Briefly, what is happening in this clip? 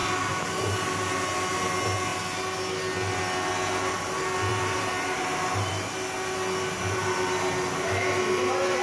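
CNC profile machining center's spindle milling an aluminium extrusion: a steady, high, drill-like whine of the cutter with the noise of the cut.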